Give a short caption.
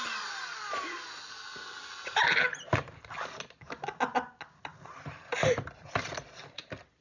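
Cordless Dremel rotary tool running with a steady whine as its drill bit grinds into a plastic toy car, with scraping and knocks against the bench.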